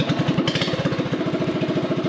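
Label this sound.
minibike engine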